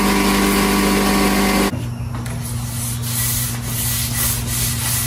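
Compressed-air blow gun hissing loudly with a slight whistle, blowing dust off the wooden board; it cuts off abruptly about one and a half seconds in. Then comes the quieter sound of a cloth rag rubbing wood stain onto the bare board, over a low steady hum.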